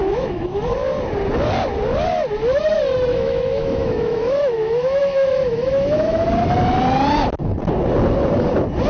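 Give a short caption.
FPV racing quadcopter's brushless motors and propellers whining, the pitch rising and falling with each throttle change, over a constant rush of wind.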